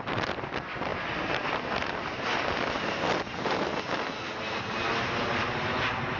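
Jet engine noise of a low-flying Airbus A330-200 twin-engine airliner passing overhead, a loud steady rush. Wind gusts on the microphone during the first few seconds.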